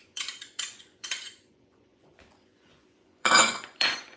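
A spoon tapping four quick times against a small prep bowl, knocking minced garlic into the pan, then two louder ringing clinks of small glass prep bowls on the counter about three seconds in.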